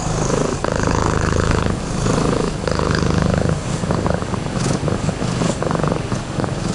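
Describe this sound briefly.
Domestic cat purring steadily.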